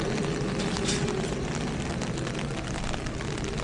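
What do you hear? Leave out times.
Heavy rain falling, with wind rumbling on the microphone.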